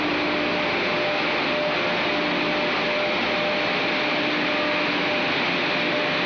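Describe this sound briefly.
Wood-chip processing plant machinery running: a steady, even industrial din with a few faint hum tones.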